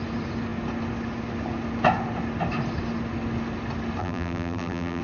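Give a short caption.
An engine idling with a steady low hum, heard from inside a car.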